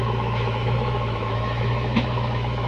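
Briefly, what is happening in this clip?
JCB backhoe loader's diesel engine running steadily as the machine pushes a load of soil with its front loader bucket.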